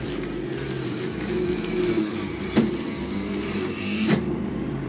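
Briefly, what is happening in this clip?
Electric centrifugal juicer running with a steady motor hum as fruit is pressed down its feed chute.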